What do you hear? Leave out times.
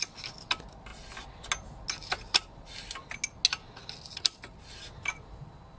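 Metal clicks and clinks of a flat bottom bracket spanner working the adjustable cup and lockring of a vintage bicycle bottom bracket.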